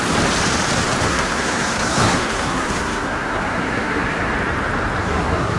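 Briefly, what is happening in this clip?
Stormy sea ambience: a steady rush of wind and surf.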